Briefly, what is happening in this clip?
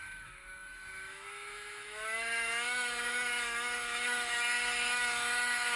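Arctic Cat mountain snowmobile's two-stroke engine climbing a slope, its pitch rising and dipping at part throttle.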